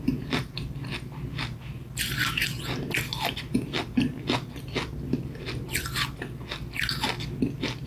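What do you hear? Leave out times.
A person chewing charcoal, crunching it between the teeth, with wet mouth clicks. The crunches come at irregular intervals, a few at a time with short pauses.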